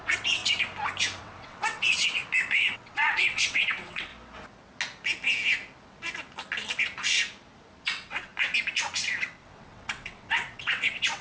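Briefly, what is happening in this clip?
Pet budgerigar warbling and chattering in rapid bursts, mixed with squawks and chirps, with short pauses between runs.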